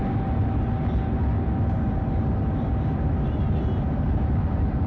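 Road and wind noise of a moving car heard from inside the cabin: a loud, steady rush, heaviest in the low end, with a steady whining tone over it.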